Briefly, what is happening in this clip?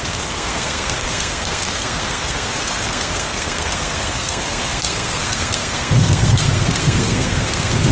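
Steady rain, an even hiss with scattered sharp drop ticks.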